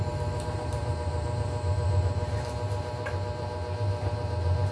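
Steady electrical hum, with a few faint clicks and rustles as a handbag is handled.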